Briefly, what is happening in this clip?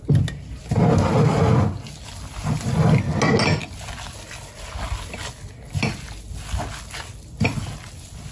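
Gloved hand kneading raw ground pork and boiled pork skin in a pot: wet squelching and squishing of the meat, with several sharp knocks of the hand against the pot.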